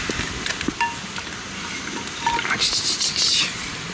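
Light clinks and taps of vegetables and a cast-iron skillet being handled on a wood-fire grill, with a short burst of hiss about three seconds in.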